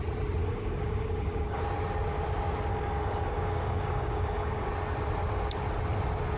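Airbus A320-family jet airliner taxiing, its engines near idle: a steady low rumble with a constant whine.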